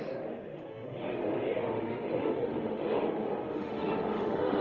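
A steady distant engine rumble that grows louder about one and a half seconds in.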